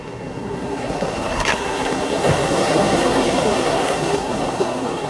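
Small waves breaking and washing up over a shingle beach, with one sharp click about one and a half seconds in.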